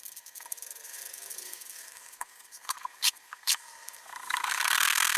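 Sand-mold making: a few sharp knocks against the wooden flask, then a loud gritty rush of oil-bonded molding sand being filled and packed into the flask over the pattern, cutting off suddenly near the end.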